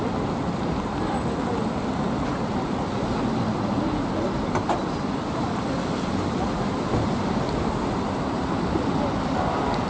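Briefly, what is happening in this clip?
Steady city road traffic: buses and cars passing on a wet road.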